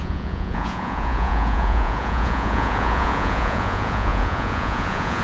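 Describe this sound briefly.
Road traffic noise.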